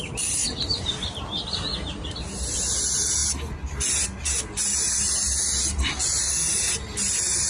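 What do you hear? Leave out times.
Aerosol spray-paint can hissing as red paint goes onto a drill press's cast base: a few short bursts.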